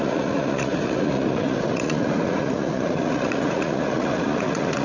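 Multi-cylinder model Stirling engine running steadily under flame heat with its propeller spinning: an even, low whirring rush with a few faint light ticks scattered through.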